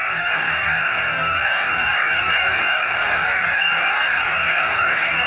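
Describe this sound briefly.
Xiegu X6100 HF transceiver's speaker giving a steady hiss of band noise as it is tuned up through the 40-metre band in lower sideband, with no clear station coming through.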